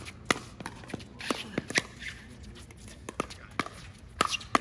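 Pickleball rally: paddles hitting a hollow plastic pickleball in a quick, irregular series of sharp pops, about ten in five seconds.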